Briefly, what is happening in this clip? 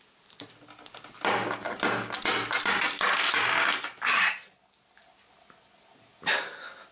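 Cast metal puzzle pieces clicking and clacking as the puzzle comes apart and the pieces are put down on a wooden table.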